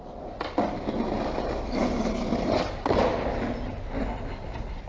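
Skateboard wheels rolling over paving stones, a steady rumble broken by sharp clacks of the board hitting the ground, the loudest about three seconds in.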